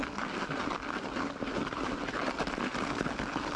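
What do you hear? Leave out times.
Mountain bike's 2.5-inch tyres rolling over a thin crust of ice on snow, a steady crunching with many small crackles and knocks from the bike bouncing over the trail.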